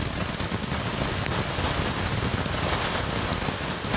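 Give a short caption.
Brothers Fireworks 'Be All and End All' ground fountain spraying sparks: a steady rushing hiss with dense crackle.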